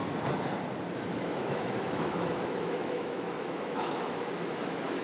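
Seoul Metro subway train running into an underground station: a steady rumble of wheels on rail with a faint steady whine, changing slightly about three and a half seconds in.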